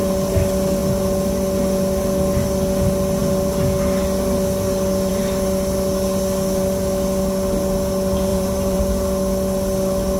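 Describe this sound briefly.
Electric pottery wheel running with a faint, steady hum while a pot is being trimmed on it.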